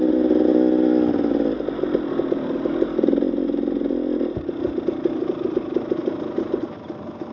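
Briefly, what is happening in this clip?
Enduro dirt bike engine heard from the rider's helmet camera.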